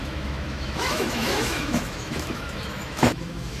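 Zipper of a fabric suitcase being pulled open: a rasping hiss for about a second and a half, then a single sharp click near the end.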